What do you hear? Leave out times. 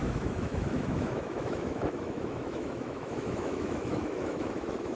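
Road noise from a moving motorcycle riding among container trucks: a steady mix of wind rush, engine and tyre rumble.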